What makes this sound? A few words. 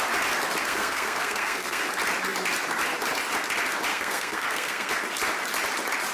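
applause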